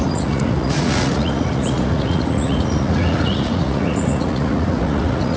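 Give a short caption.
Small birds chirping and twittering on and off over a steady low rush of river water.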